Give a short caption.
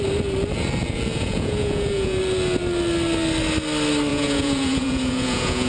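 Racing sport bike engine heard from an onboard camera on the fairing, with wind rush.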